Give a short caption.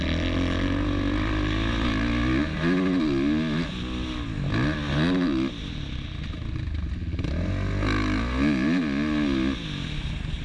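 Kawasaki KX450F's single-cylinder four-stroke engine revving hard and easing off again and again as the rider works the throttle around a dirt motocross track, its pitch climbing and dropping in repeated sweeps. Heard from a helmet-mounted camera.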